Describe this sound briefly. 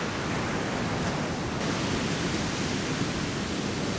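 Ocean surf breaking on a sandy beach: a steady wash of waves.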